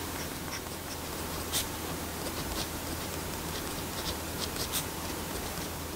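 Fountain pen nib scratching faintly across dotted journal paper as small handwriting is written, with a few sharper ticks as strokes start and end.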